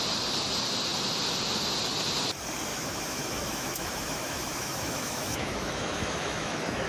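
Floodwater in a swollen river rushing over rock: a steady, loud noise of pouring water. Its character changes abruptly about two seconds in and again about five seconds in.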